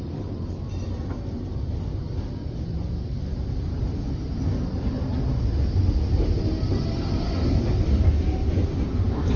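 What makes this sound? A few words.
tram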